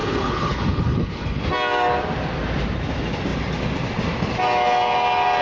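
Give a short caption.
A freight train rolling past with a steady rumble and clatter of wheels on rail.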